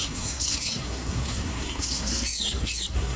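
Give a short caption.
Parrots squealing: runs of quick, high-pitched, falling squeals, coming in bursts several times.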